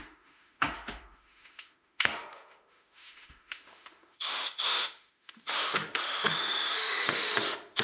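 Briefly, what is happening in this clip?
Cordless drill running into the wooden frame in several short bursts and two longer runs with a steady whine.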